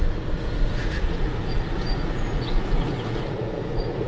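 Third-generation Toyota 4Runner's 5VZ-FE V6 running as the truck drives out of the garage and away, its low engine rumble fading as it goes. Birds chirp now and then.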